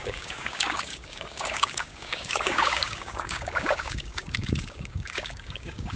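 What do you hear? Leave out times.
Bare feet and hands squelching and sloshing in soft wet mud and shallow muddy water, in irregular bursts with small wet clicks and splashes.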